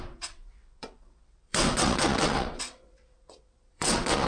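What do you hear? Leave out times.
Metal plate of an old spring scale being sanded: three short bursts of quick hand-rubbing strokes.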